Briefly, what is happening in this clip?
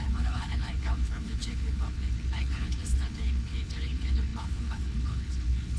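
A young woman speaking to the camera over a loud, steady low hum.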